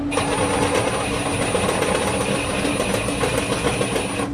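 Drill press bit cutting into a square steel tube: a harsh grinding with a thin high whine above it, starting a moment in and stopping shortly before the end.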